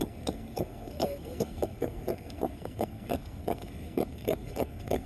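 A freshly caught fish held in the hand, grunting: a rapid, even series of short croaking pulses, about three to four a second.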